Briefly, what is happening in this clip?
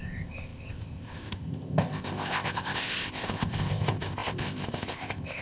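A sheet of paper rustling and crinkling as the jaws and cutting edges of combination pliers are closed and dragged on it, with many sharp clicks throughout.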